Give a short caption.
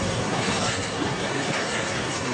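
Hydraulic demolition crusher on an excavator working concrete rubble and reinforcing steel: continuous grinding and scraping with many sharp cracks and a couple of brief metallic squeals.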